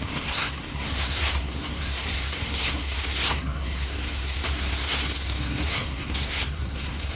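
Chowmein noodles and vegetables sizzling in a hot pan over a high flame as they are stirred and tossed, with a stroke of the spatula about once a second.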